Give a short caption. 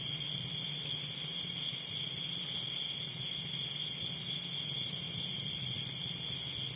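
Steady high-pitched chorus of night insects, several unbroken shrill tones at once, over a low steady drone.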